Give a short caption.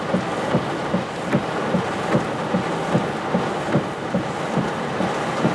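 Storm wind and rain making a loud, steady rushing noise.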